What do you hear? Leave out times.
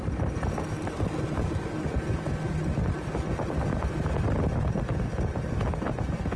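25 hp Johnson outboard motor running steadily under way, with the aluminium jon boat's hull knocking on the choppy water and wind buffeting the microphone.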